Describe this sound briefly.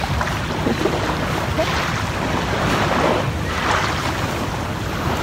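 Wind rumbling on the microphone over moving sea water.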